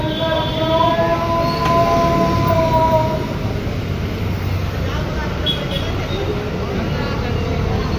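A voice holding long, gently wavering notes for the first three seconds or so, over steady street traffic noise of motor scooters and cars, which carries on alone after the voice stops.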